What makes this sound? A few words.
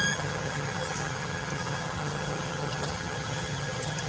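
monkey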